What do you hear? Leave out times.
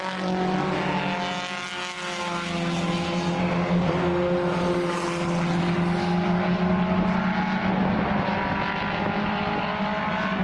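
Several small-displacement stock race cars running hard on a short oval, engine notes overlapping and rising and falling in pitch as they pass.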